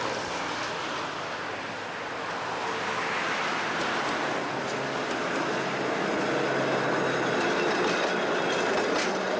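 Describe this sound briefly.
Blackpool tram passing close on ballasted track, its wheels running on the rails and the noise building as it nears.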